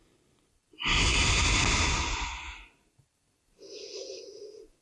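A woman's breathing: one long, audible breath, then a shorter, fainter breath near the end, taken slowly while she holds a yoga pose.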